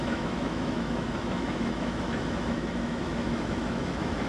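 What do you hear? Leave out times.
Cat 325D L excavator's diesel engine running hard while its hydraulic breaker hammers on concrete, a continuous loud pounding.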